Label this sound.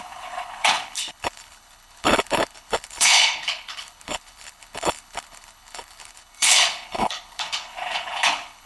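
air gun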